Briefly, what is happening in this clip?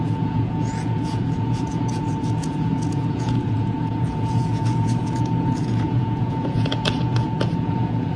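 Scissors snipping through a foam dauber in a series of short, irregular cuts.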